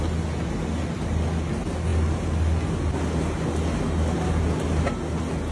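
Matchstick factory machinery running: a steady low hum with an uneven pulse under a constant mechanical rumble. One sharp click comes about five seconds in.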